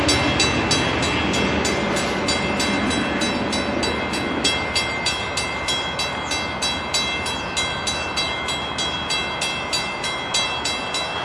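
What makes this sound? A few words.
train horn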